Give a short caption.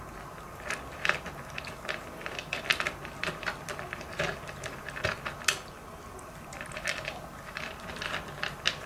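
A cat crunching dry kibble: irregular clusters of sharp crunches, with short pauses between mouthfuls.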